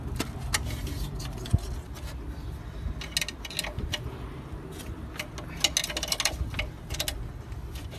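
Small clicks and light rattles of hands handling and working loose a plastic part in a car's engine bay, in two bunches, around the middle and again later, over a steady low rumble. The sound cuts off suddenly near the end.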